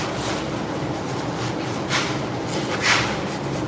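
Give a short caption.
Scattered short rustles and light knocks from things being handled, such as a plastic bag and the phone, over a faint steady background hum.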